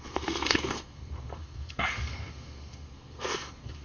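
A person slurping budae jjigae broth from a bowl, in three short noisy slurps: about a second in, at about two seconds, and near the end.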